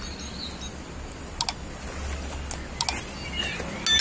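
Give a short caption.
Rural outdoor ambience: a steady high-pitched insect drone with scattered bird chirps.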